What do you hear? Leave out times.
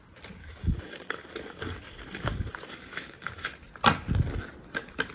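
Paper gift wrapping being torn off a small box and crumpled by hand: irregular rips and crinkles, some sharp and loud.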